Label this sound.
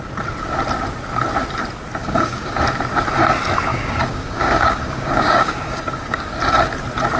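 kayak paddle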